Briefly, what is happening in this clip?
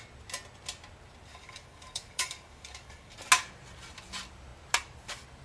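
A tool working steel sheet.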